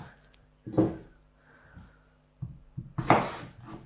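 Kitchen knife cutting through raw potato and knocking on a wooden cutting board: one cut about a second in, then a quicker run of cuts near the end, the loudest about three seconds in.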